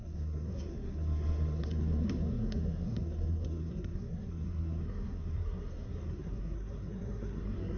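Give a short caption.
A steady low rumble, with faint sharp clicks of cats chewing fish scattered through it.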